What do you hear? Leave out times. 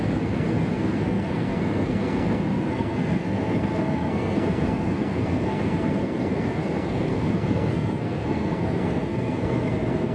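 Jet airliner cabin noise while taxiing: the engines run at idle with a faint steady whine over a low, even rumble from the rolling aircraft.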